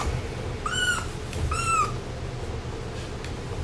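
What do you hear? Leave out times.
Kitten meowing.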